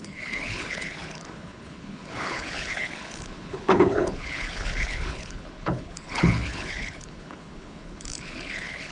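Fishing reel being cranked in spells of about a second each, its gears whirring, as a hooked fish is reeled in. There are a couple of louder thumps about four seconds in and again two and a half seconds later.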